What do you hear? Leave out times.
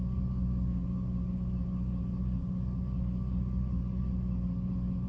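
2006 Jeep Liberty engine idling, heard from inside the cabin with no A/C load.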